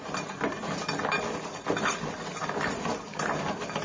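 Peeled shrimp being rubbed and kneaded by hand with potato starch in a stainless steel bowl: a busy run of quick, irregular squishes and knocks against the metal bowl.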